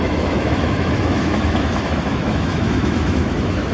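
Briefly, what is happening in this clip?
Freight train cars (tank cars, boxcars and intermodal container cars) rolling steadily past at close range: continuous wheel-on-rail noise with a few faint clicks as the wheels pass over the track.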